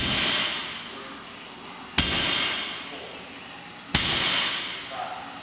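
A loaded barbell with bumper plates set down on the floor at each deadlift rep: three sharp hits about two seconds apart, each trailing off over about a second of rattle and echo.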